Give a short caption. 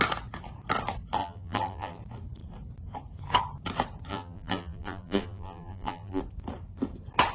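Lumps of chalk being bitten and chewed.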